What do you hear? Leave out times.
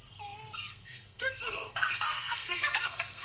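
Several people laughing hard in high-pitched bursts, mixed with a few words.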